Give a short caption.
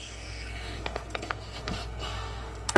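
Handling of an Upper Deck The Cup metal card tin.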